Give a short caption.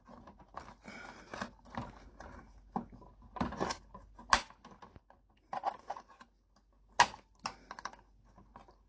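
Scattered sharp clicks and taps of a thin metal pry tool working against the plastic catch of a Ford Focus Mk2 dashboard storage compartment as one corner of the catch is levered up. A few clicks stand out louder than the rest.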